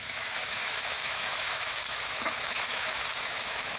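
Ginger and garlic paste frying in hot oil with onions and green chillies in an aluminium kadai, sizzling steadily. One light click comes about halfway through.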